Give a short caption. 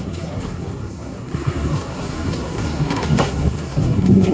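Natural-gas garbage truck at work.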